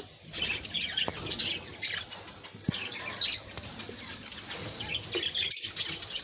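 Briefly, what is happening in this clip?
Budgerigars chattering: many short, scattered high chirps and warbles.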